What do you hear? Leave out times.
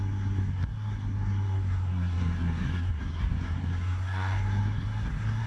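Shifter kart's two-stroke engine at full race pace, heard close up: the engine note climbs steadily through each gear and drops abruptly at each upshift, several times, with a rush of wind and track noise over it.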